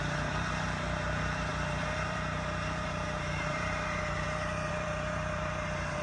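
Engine of a biochar pellet spreading machine running steadily as it drives and spreads, with a steady whine over the engine note.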